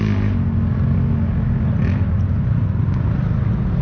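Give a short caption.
ATV engine revving hard.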